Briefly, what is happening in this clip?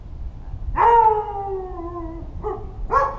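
A dog gives one long howl that slides down in pitch.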